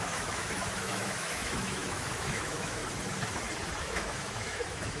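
Steady hiss of rain falling on wet paving, even and unbroken.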